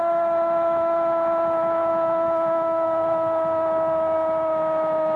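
A horn sounding one long, unbroken note that sags slightly in pitch, loud over a faint noisy background.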